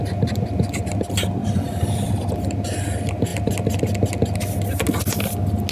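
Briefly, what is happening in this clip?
Felt-tip marker scratching across paper in many short strokes as a space is coloured in.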